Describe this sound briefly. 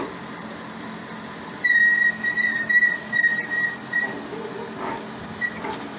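A telehandler's engine running as it tows a sailboat on a wheeled steel boat cradle, with a high metallic squeal from the cradle's wheels coming and going in short squeaks, and a few clunks as it rolls over the concrete.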